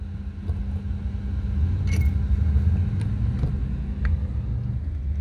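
A steady low engine rumble with a hum, growing a little louder about two seconds in. Over it come a few light metallic clicks and taps as a piston is handled and fitted onto the connecting rod of a two-stroke scooter crankcase.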